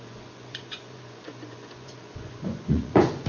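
A Glock 23 frame and tools being handled on a work mat: a couple of faint clicks, then a run of low knocks in the last second and a half as the frame is set down on a pair of pliers to work out a stubborn frame pin.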